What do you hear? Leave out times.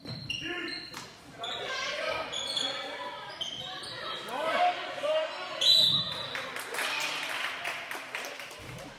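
Live basketball play on a hardwood gym court: sneakers squeaking, the ball bouncing, and players and spectators calling out, echoing in the hall.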